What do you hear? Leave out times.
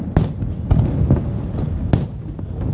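Aerial fireworks display: shells bursting with sharp bangs over a continuous low rumble.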